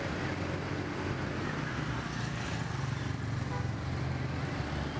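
Mitsubishi Canter truck's diesel engine idling steadily.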